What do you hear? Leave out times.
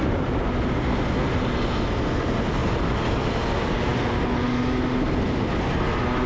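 Moped scooter engine running under way, its pitch rising and falling with the throttle, over a steady rush of wind on the microphone.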